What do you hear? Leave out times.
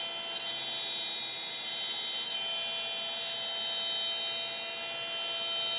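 CNC router cutting parts from a sheet board, with a steady whine of several tones over the hiss of its dust extraction.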